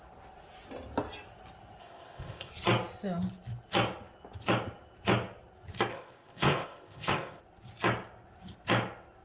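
Kitchen knife chopping cauliflower on a wooden cutting board: after a quiet start, about ten sharp chops, roughly one every two-thirds of a second.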